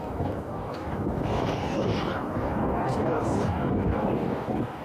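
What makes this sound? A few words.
wind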